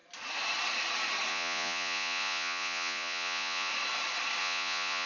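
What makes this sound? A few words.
blender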